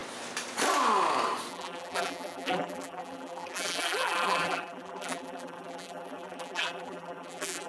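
A power tool runs in two short bursts, about a half and three and a half seconds in, its pitch falling through each burst, as it spins the castle nut off the outer tie rod end's ball stud. A few light metal clicks come between the bursts.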